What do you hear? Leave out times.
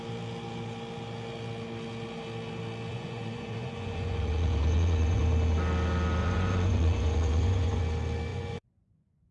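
Boat engines running with rushing water as a large passenger vessel passes close alongside a small motorboat.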